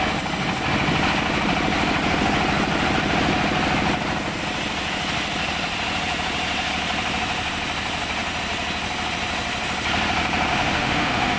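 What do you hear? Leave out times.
Engine-driven band sawmill running steadily while its blade rips teak planks lengthwise. A continuous machine drone sits under a high sawing hiss that swells and eases a few times as boards are pushed through the blade.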